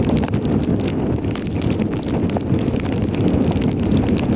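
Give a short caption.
Wind buffeting the microphone: a steady low rumble, with scattered faint clicks throughout.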